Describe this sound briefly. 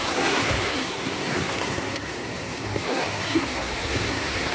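Small sea waves washing and swirling over rocks at the water's edge, a steady rushing surf. Wind buffets the microphone with an uneven low rumble.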